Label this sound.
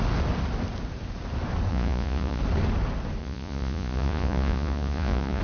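volcanic eruption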